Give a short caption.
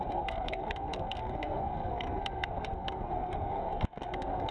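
Bicycle riding along, picked up by a bike-mounted action camera: a steady rush of wind and tyre noise with constant fine rattling clicks.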